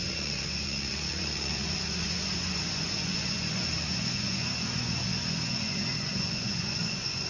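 A low, steady engine rumble that fades near the end, under a steady high-pitched drone of insects.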